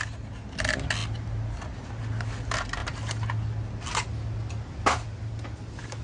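New spark plugs being handled with their cardboard box: scattered light clicks and taps as the metal plugs knock together and slide in and out of the box, the sharpest click about five seconds in. A steady low hum runs underneath.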